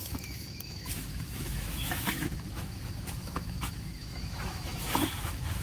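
Steady high-pitched drone of night insects such as crickets, with a few faint rustles in the grass.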